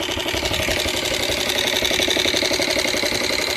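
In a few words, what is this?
boat motor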